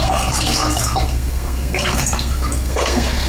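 Sports drink poured from a plastic Powerade bottle into red plastic cups, the liquid splashing into the cups in a few separate pours.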